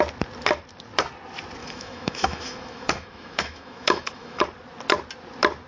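Schrade knife chopping into the end of a half-dried acacia fence stake to sharpen it to a point: about a dozen sharp chops, roughly two a second, with a short lull of lighter taps about a second in.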